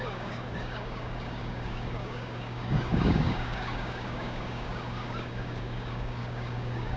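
A steady low motor hum over a wash of noise, with a brief louder rumble about three seconds in.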